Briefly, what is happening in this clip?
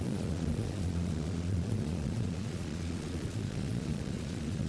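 Heavy thunderstorm: near-continuous low, rolling thunder over the steady hiss of heavy rain.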